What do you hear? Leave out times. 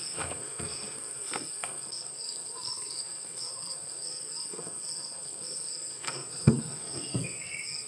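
A chorus of forest insects shrilling continuously in two high tones, one of them pulsing evenly. A few sharp knocks stand out over it.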